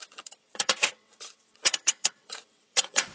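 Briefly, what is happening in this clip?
Short pieces of softwood timber knocking and clattering as they are handled and set down on a table saw's metal top: a string of sharp knocks, some in quick clusters.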